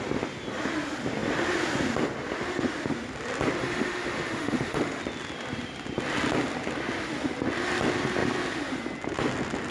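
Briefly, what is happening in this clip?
Fireworks going off.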